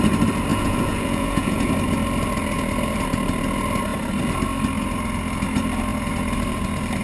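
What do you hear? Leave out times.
Dirt bike engine running steadily as it climbs over a rocky woodland trail.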